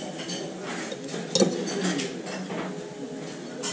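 Metal chopsticks and tableware clinking against dishes while eating, with a few sharp clicks, the loudest about one and a half seconds in and another near the end, over a low murmur.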